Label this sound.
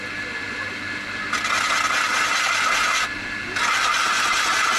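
wood lathe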